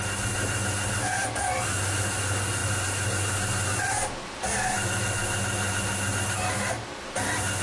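Stepper motors of a CNC-converted PM-25MV mill driving the table along its lead screws at the rapid jog speed, a steady whine. It runs in three stretches with short breaks, just before halfway and again about three quarters in, as the joystick is pushed and released.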